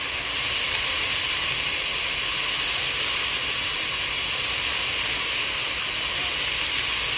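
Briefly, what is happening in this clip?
Water jets of a pavement fountain spraying up and splashing back onto the wet paving, a steady hiss.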